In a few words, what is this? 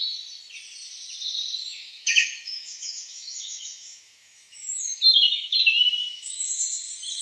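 songbird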